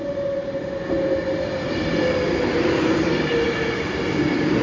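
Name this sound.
train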